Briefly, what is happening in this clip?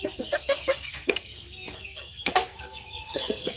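Chickens clucking in short, repeated calls, with a few sharp clicks among them.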